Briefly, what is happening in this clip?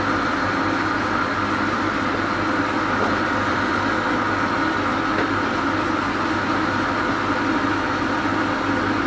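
Metal lathe running under a cut: the turning tool peeling a continuous curling chip off a slender metal bar held between centres. A steady, even machining whine with no change in level.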